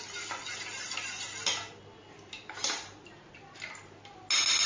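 Steel spoon stirring a thin cornflour-and-flour batter in a stainless steel bowl, scraping against the metal for about two seconds, then a few light taps. Near the end, a loud quick run of metal-on-metal clinks.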